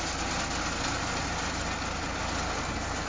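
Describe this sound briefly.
Tractor engine running as it drives a front-mounted BCS reaper binder through standing wheat, loud and steady while close.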